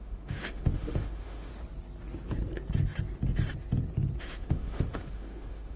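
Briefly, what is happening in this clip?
Felt-tip marker scratching on a writing board as digits are written, in short irregular strokes.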